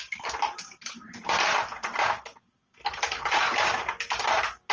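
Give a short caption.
Rummaging through a collection of plastic lip-product tubes and cases: clattering and rustling in three spells.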